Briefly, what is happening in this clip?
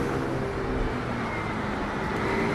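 City street traffic: motor cars passing on the road beside the path.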